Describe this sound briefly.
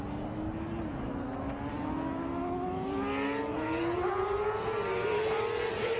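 Motorcycle engine accelerating hard.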